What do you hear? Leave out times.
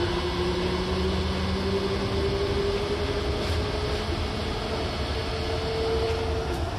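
Nippori-Toneri Liner 330 series car's Mitsubishi IGBT VVVF inverter and traction motors whining as the train accelerates.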